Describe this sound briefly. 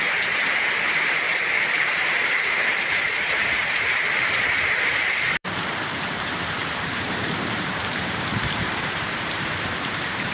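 Heavy rain pouring steadily, with runoff streaming off the roof edge.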